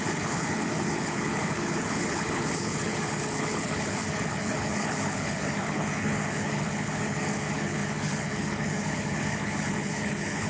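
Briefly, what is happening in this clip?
Combine harvester's engine and threshing machinery running steadily while harvesting oats.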